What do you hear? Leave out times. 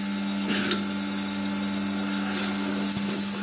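Automatic glass syringe filling and plugging machine running: a steady hum with continual irregular clicking and rattling of its parts.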